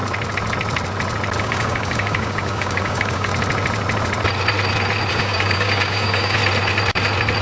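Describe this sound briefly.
Metal-turning lathe running with a steady motor hum and gear whine.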